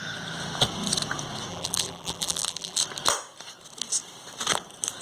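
Close handling noise as a phone is moved and propped against a clipboard: rustling and scraping with a few sharp knocks, the loudest about three seconds in.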